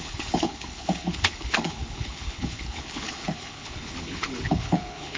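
Shuffling footsteps and knocks as a large cardboard-boxed refrigerator is carried by hand through a doorway, with several brief pitched sounds scattered among them.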